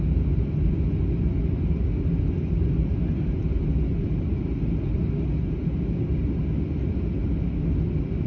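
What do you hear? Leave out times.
Jet airliner cabin noise: a steady low rumble of the engines at taxi power and the airframe rolling on the ground, heard from a window seat.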